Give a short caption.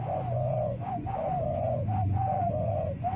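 Spotted dove cooing.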